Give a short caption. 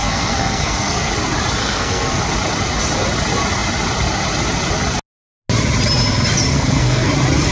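Steady rushing outdoor background noise with a low rumble.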